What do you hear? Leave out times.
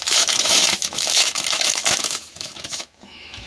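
Plastic wrapper of a 2020 Topps Archives baseball card pack being torn open and crinkled by hand.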